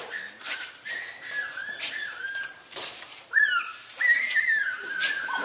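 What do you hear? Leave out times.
Rapier blades clicking and clashing in a fencing bout, with scuffs of footwork.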